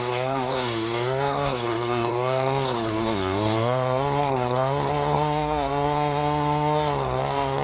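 String trimmer (strimmer) running as its nylon line cuts grass around a wooden fence post, its pitch dipping and rising with the load, with a few faint sharp ticks as the line strikes the post.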